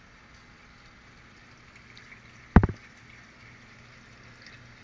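A handheld camera plunging into an aquaponics fish tank: one short, loud splash-knock just past halfway, over a steady faint hiss of running water and a low hum.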